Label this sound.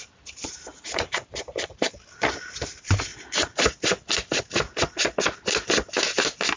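paper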